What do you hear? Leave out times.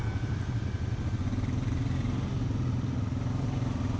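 ATV engine running steadily under way on a muddy trail, with a few brief louder rushes of noise over it.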